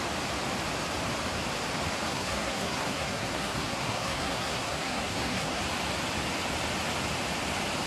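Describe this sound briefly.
Waterfall in a mountain stream pouring steadily after rain, an even rush of water with no breaks.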